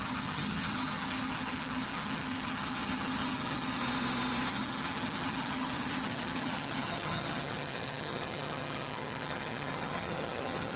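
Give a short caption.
Compact tractor engine running steadily as it tills a garden row, growing louder as it comes closer.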